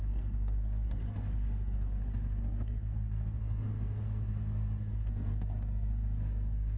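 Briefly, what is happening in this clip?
A hydraulic excavator's diesel engine running steadily, a constant low hum heard from inside the operator's cab while the boom and bucket are worked.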